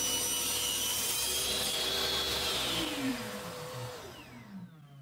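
Table saw ripping a strip of plywood, the cut ending about one and a half seconds in; the saw then runs free and is switched off, its motor and blade winding down with a falling pitch.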